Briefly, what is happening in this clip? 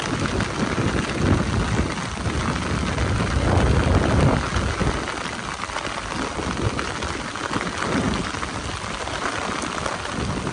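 Heavy rain pouring down steadily, a dense even hiss, with irregular low rumbles underneath.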